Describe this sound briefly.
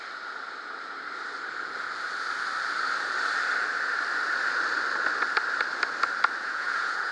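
Wind rushing over a camera carried in fast speed-wing flight, swelling and easing, with a few sharp clicks.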